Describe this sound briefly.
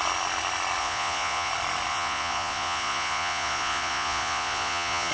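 Powered string trimmer held on edge, its line spinning into the soil.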